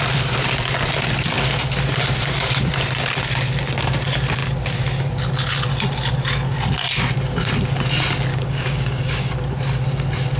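Crinkling of a foil-lined potato chip bag as a hand rummages in it for a chip, in many short crackles. A chip is bitten and crunched about six to seven seconds in.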